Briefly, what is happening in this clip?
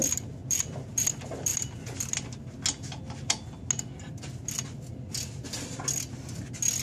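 Ratchet wrench being worked back and forth on a bolt at the car's front suspension.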